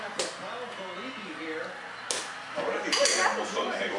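Indistinct conversation among several people, broken by a few sharp clicks, one early, one a little past halfway and a quick cluster near the end, the loudest sounds here.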